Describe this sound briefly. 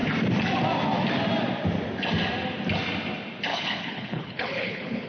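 Ice hockey game sounds in an indoor rink.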